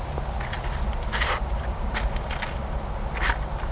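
Steady low rumble of a car's cabin, with three brief soft rustles spread through it.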